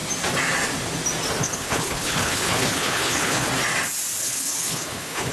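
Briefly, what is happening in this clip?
Automatic bag-packaging machine running steadily.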